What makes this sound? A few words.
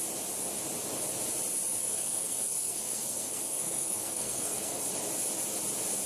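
model turbine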